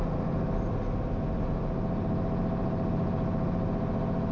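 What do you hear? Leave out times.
Heavy farm-machinery engine running steadily, a continuous even drone.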